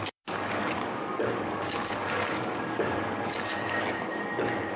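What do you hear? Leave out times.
ATM-320L automatic liquid sachet packing machine running.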